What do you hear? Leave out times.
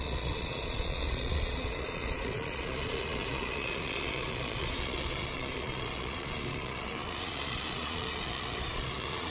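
Driverless tractor unit towing a reel mower, its machinery running steadily with a high whine over a low rumble.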